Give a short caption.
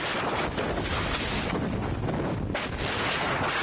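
Loud, steady rush of wind battering the camera microphone in the airflow of a skydive at the aircraft's open door and in freefall.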